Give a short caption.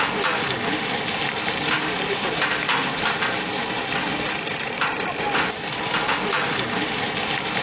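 A long metal ladle stirring and scraping chicken frying in a large iron kadai: irregular scrapes and clicks of metal on metal over a steady sizzle.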